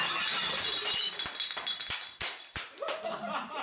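Glass breaking: a loud crash with a ringing tone, then a scatter of sharp clinks for about two seconds as pieces land and settle.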